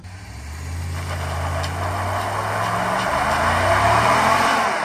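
Full-size pickup truck doing a burnout: the engine is held at high revs while the rear tyre spins on pavement, a steady tyre hiss over the engine note. About three and a half seconds in the revs climb, and the sound cuts off abruptly at the end.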